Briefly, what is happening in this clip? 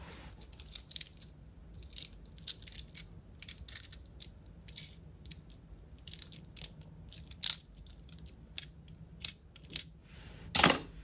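Small diecast toy cars handled in the fingers: scattered light clicks and clinks of metal bodies, plastic wheels and fingernails.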